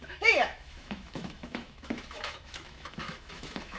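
A woman's short spoken word, then faint scattered clicks and rustles of a small flat tin being picked up and handled.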